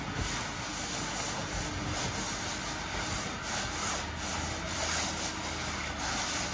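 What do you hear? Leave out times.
An inflatable costume's blower fan runs steadily.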